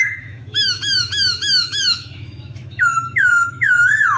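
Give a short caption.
Laughingthrush singing: loud whistled phrases of quick slurred notes and fast repeated trills, in two main bouts with quieter calls between, over a low steady hum.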